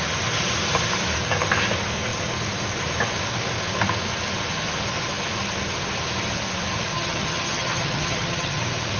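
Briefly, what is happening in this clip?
Pork pieces sizzling in an aluminium pot as a wooden spoon stirs them, with a few light knocks of the spoon against the pot.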